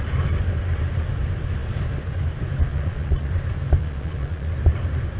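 Wind buffeting the camera microphone during paraglider flight: a steady low rumble from the airflow, with a couple of short knocks about three and a half and four and a half seconds in.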